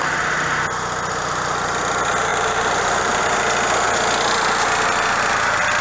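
An RV's built-in generator engine running steadily. It is warming up after sitting unused for months.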